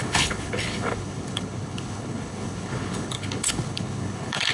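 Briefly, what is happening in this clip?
Small metal clicks and scrapes from needle-nose pliers and tiny parts worked on a pocket bike's carburetor, as the float pin and float needle are taken out.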